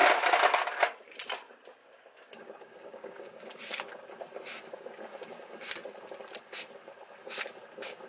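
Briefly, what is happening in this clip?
Kitchen food-prep sounds.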